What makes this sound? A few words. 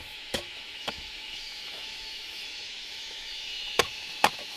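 chopping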